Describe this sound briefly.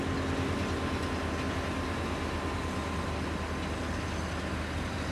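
Diesel engines of Liugong and Komatsu GD625A motor graders running steadily at work, with gravel grinding and crunching under the ripper tines and blade.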